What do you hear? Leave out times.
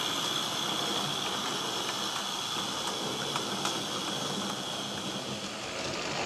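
HO-scale model train running on the layout.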